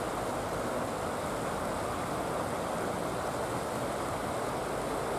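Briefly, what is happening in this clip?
A river rushing past in a steady, even flow.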